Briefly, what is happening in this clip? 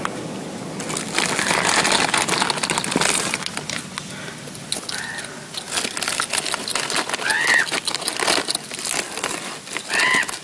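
Crinkling and rustling close by, in two stretches, with a few faint short rising-and-falling calls from common ravens.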